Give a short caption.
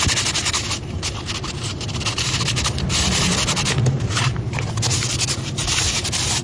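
Sandpaper rubbed back and forth along a thin bamboo rod.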